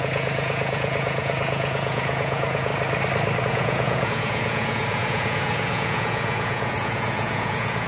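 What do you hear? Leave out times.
Engine of a tracked rice-hauling carrier (máy cộ lúa) running steadily.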